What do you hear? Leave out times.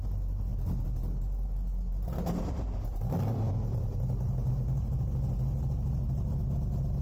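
The CAV GT40 replica's V8 engine idling.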